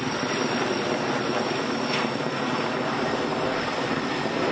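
Erickson S-64 Air-Crane heavy-lift firefighting helicopter flying overhead: steady, loud rotor and turbine engine noise that cuts in suddenly just after the start.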